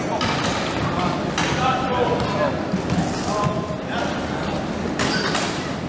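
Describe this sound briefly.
Players calling out during a wheelchair basketball game, with a basketball bouncing on the court and a few sharp thuds.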